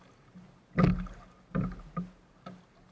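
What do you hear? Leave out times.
Hull of a 420 sailing dinghy slapping through choppy water: irregular thumps as waves hit the hull, with water rushing past in between.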